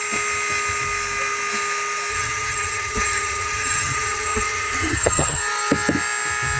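Small handheld electric rotary tool running with a steady high whine while grinding a hatchet's edge to sharpen it, with a few knocks and clicks about five seconds in as the tool and hatchet are handled.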